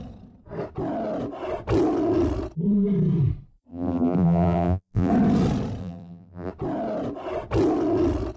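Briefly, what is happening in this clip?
Tiger roaring and growling: loud, long roars alternating with shorter growls, some of which fall in pitch.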